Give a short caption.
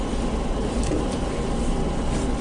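A few short rustles and rubs of paper and copper foil tape being pressed down by hand, over a steady background hum.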